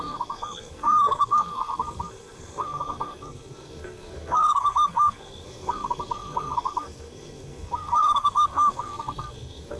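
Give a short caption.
Zebra dove (perkutut) cooing.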